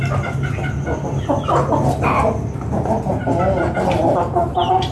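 Ayam ketawa (laughing chicken) rooster clucking in a run of short calls, with a louder cluster about four and a half seconds in.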